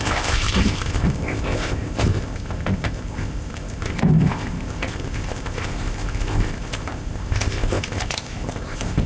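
Irregular knocks and clicks as a just-landed pollock is handled and unhooked in a small drifting fishing boat, over a steady low rumble of wind and water against the hull. One knock about four seconds in stands out above the rest.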